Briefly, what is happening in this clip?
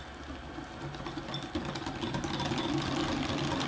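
Wire whisk beating a thick cocoa and coconut-oil mixture in a glass bowl: a rapid, steady clatter of the wires against the glass.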